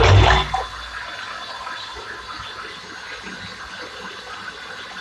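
A short rush of water in the first second, then only a faint steady hiss.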